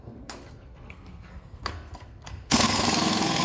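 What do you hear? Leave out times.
A pneumatic shop tool runs in two long, loud stretches, each ending in a few short trigger bursts before it stops, with quieter workshop noise in between.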